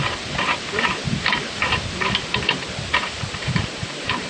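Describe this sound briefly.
Metal hose fittings clicking and tapping as a hose end is threaded onto the brass adapter on a water pump's port.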